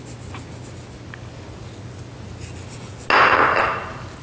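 A small ceramic plate set down on a countertop about three seconds in: one sharp clink that rings briefly and fades, with a smaller click just after. Before it there are only a few faint ticks.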